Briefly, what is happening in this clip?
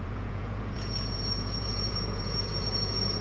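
Class 43 HST power car running into the platform.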